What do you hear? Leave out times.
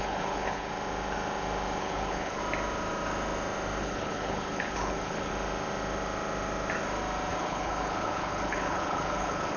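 Class 87 electric locomotive standing with its on-board machinery running: a steady mechanical hum of several held tones over a low, fast pulsing. The tones shift a few times.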